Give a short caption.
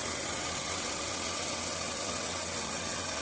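EVO 100cc paramotor's two-stroke engine running steadily at a loud, even level.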